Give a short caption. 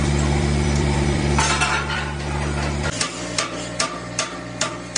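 Workshop sounds.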